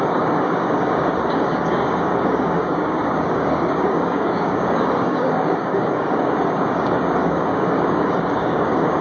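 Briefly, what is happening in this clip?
Steady cabin noise of an airliner in flight: the even rush of the engines and airflow heard from inside the passenger cabin.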